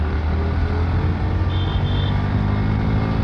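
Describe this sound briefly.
Bajaj Pulsar NS125's single-cylinder engine running under the rider.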